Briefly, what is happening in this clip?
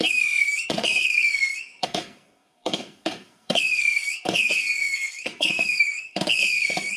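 A 100-shot consumer firework cake firing a barrage.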